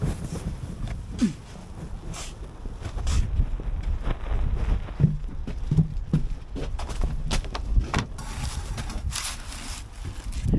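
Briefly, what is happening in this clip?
Rustling, brushing and knocking of mineral wool cavity insulation slabs being handled and carried right against the microphone, loud and irregular with scattered small knocks.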